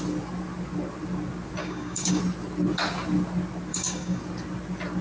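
A few faint, sharp clicks at irregular intervals, about four in all, over a faint steady low electrical hum.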